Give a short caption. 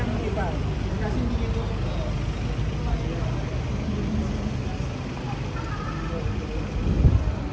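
Street traffic: a steady low rumble of idling and passing cars and taxis.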